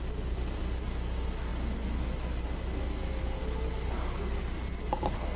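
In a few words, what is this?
room hum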